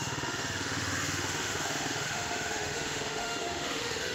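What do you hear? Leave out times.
Engine of an open-top vehicle running steadily while it is driven at low speed, with road and wind noise mixed in.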